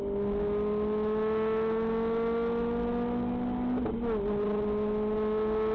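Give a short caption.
Renault Clio RS engine heard from inside the stripped, roll-caged cabin.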